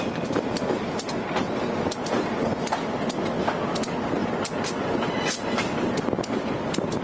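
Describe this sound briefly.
Diesel switcher locomotive rolling along jointed track, heard from its own front platform: a steady running rumble with irregular wheel clicks and knocks over the rail joints.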